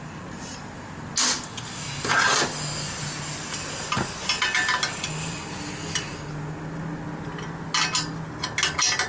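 Metal hand tool clinking and scraping against the engine and frame parts of a Harley-Davidson Sportster as a fastener is worked by hand. There is a sharp clink about one and a half seconds in, another about a second later, and quick runs of clinks near the middle and near the end.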